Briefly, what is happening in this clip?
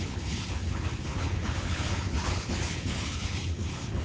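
Covered hopper cars of a CSX manifest freight train rolling past close by: a steady rumble of steel wheels on the rails, with scattered clicks and rattles as the wheels pass.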